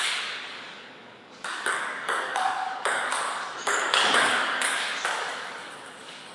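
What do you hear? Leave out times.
Table tennis ball clicking back and forth off paddles and table in rallies.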